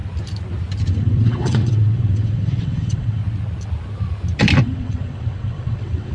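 Light clicks and handling noise from dusting a car's dashboard and console inside the cabin, over a low steady hum, with one sharp knock a little under five seconds in.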